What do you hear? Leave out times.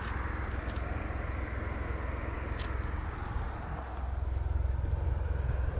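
Dacia Logan TCe 100's 1.0-litre three-cylinder turbo engine idling, heard from outside the car.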